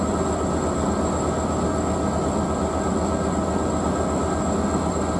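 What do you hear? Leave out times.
Diesel passenger train standing at the platform with its engine running: a steady, even drone with constant whining tones that does not change.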